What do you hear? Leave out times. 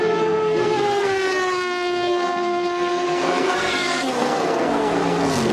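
Judd GV4 4.0-litre V10 of a 2002 Dome S101 racing prototype screaming at high revs as the car goes past, its pitch sliding down, holding steady.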